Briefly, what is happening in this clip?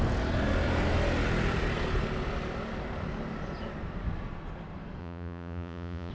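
City street traffic.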